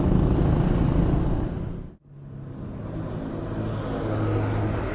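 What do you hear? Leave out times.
Honda scooter being ridden through motorbike and truck traffic: engine and road noise, loudest in the low range.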